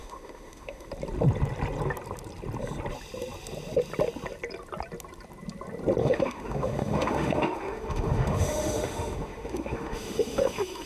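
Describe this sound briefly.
Scuba regulator breathing underwater.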